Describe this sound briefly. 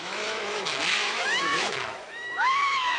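Dirt bike engine revving hard on a steep hill climb, its pitch rising and falling over and over as the throttle is worked.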